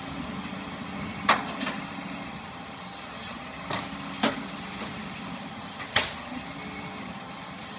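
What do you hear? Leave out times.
Diesel garbage truck with a Bucher side-loader body running as it drives up and slows beside the kerbside bins, growing steadily louder as it nears.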